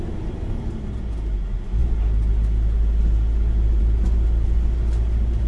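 Road and engine noise of a vehicle cruising on a highway, heard from inside the cab: a steady rumble whose low end grows louder about one and a half seconds in.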